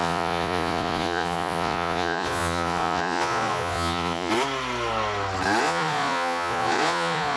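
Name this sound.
motorcycle engine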